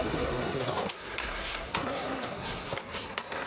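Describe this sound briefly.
Skateboard wheels rolling over concrete, with several sharp clacks of the board hitting the ground; the sound changes abruptly a few times.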